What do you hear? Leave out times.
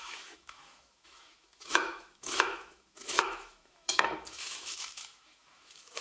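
Chef's knife chopping white cabbage on a wooden cutting board.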